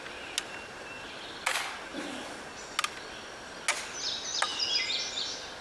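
Flintlock pistol lock snapping repeatedly without firing: about seven sharp clicks roughly a second apart as the cock is drawn back and released onto the frizzen, a misfire. Faint bird chirps come in midway.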